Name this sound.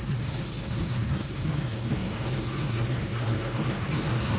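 insects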